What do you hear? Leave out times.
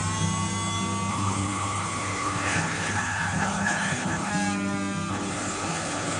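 Cordless oscillating multi-tool plunge-cutting into the wooden edge of a door to cut out the pocket for a mortise lock.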